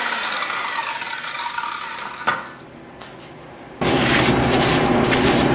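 Circular saw with a carbide-tipped blade spinning down after cutting through half-inch aluminum plate, its whine falling in pitch as it coasts and fades. About two seconds in comes a single clunk, then a moment of near silence, then a steady low noise with faint scratching.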